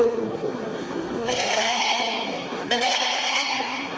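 A boy's voice through a stage microphone, giving a series of short, high calls, each about a second long, beginning about one and a half and three seconds in.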